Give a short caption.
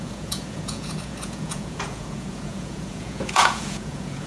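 Scissors snipping felt in a few faint cuts.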